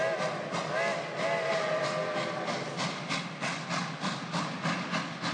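Steam locomotive working past with a rapid, steady exhaust chuff, about five strokes a second. A wavering squeal rises and falls over it for the first few seconds.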